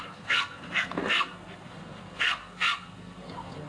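Plummer terrier barking: six sharp, high yaps, four in quick succession, then two more after a pause of about a second.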